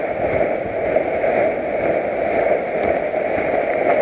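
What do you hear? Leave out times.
Paramotor engine running steadily in flight, a continuous even drone mixed with wind rush.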